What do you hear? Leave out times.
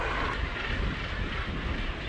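Wind rumbling on the microphone over a steady rush of open sea around a small boat.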